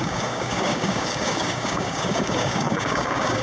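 Small aluminium outboard boat under way at trolling speed: water rushing along the hull and wind buffeting the microphone, with a few short knocks near the end.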